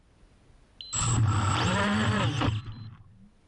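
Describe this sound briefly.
FPV quadcopter's brushless motors and propellers running, their pitch rising and falling constantly with throttle.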